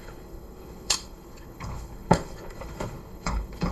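Silicone spatula stirring and scraping flour roasting in ghee around a non-stick wok, with a few scattered knocks against the pan.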